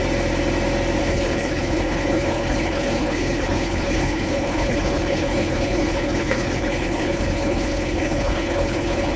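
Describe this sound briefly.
A steady mechanical hum that never changes.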